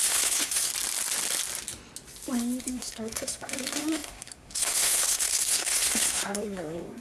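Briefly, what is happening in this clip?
Clear plastic packaging crinkling as bags of diamond-painting drills and the plastic-wrapped canvas are handled. It comes in spells.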